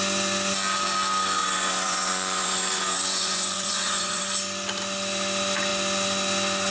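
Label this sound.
table saw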